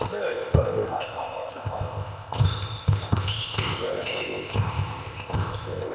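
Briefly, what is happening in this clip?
A basketball being dribbled and bouncing on a hard court in repeated thuds, with players' voices calling out over it.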